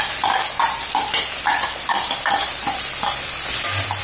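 Chopped onion sizzling in hot oil in a kadhai, with a quick run of utensil scrapes and taps against the pan, about three a second, and a louder clank near the end.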